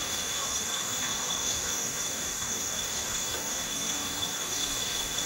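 Steady high-pitched insect chorus: an even shrill hiss with a thinner, steady whine just below it.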